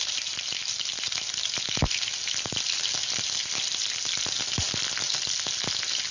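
Green chillies, mustard seeds and cumin frying in hot oil in a kadai: a steady sizzle with scattered sharp pops as the seeds splutter. The loudest pop comes about two seconds in.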